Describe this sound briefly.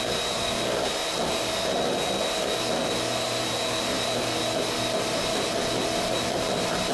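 Electric hand mixer beating pancake batter.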